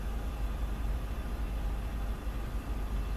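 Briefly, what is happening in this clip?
Freight train of tank cars rolling steadily past, a continuous low rumble heard from inside a car's cabin.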